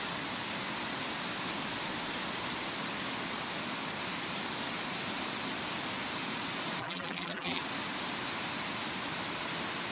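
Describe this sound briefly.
Steady rushing noise of Bambarakanda Falls in flash flood, its muddy torrent pouring down the cliff amid rain.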